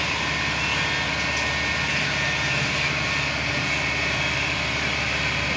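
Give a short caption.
Kubota DC-85GM combine harvester's diesel engine running steadily, a continuous even drone, while the machine is driven up loading ramps onto a truck.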